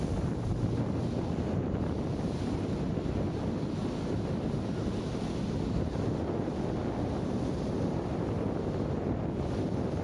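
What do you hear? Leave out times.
Steady rush of wind buffeting the microphone and water churning past a fast-moving motorboat, with engine noise underneath.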